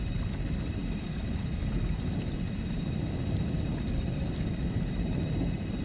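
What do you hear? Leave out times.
Kayak under way on open water: a steady low rumble of wind buffeting the microphone and water rushing along the hull, swelling and easing, with a faint steady high whine underneath.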